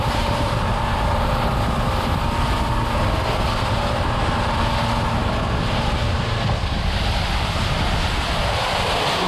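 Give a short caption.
Outboard motor on a center-console boat throttling up and running at speed.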